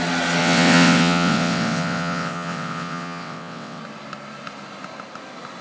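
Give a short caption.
1980 Bajaj two-stroke scooter riding past and away.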